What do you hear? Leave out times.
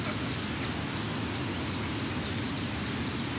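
Steady hiss of wind on the nest camera's outdoor microphone, with a few faint high chirps.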